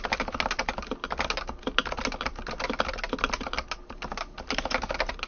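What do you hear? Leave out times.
Typing on a modded Realforce 87u keyboard with 55 g Topre electro-capacitive switches, Novatouch sliders and PBT keycaps: a fast, steady stream of keystrokes.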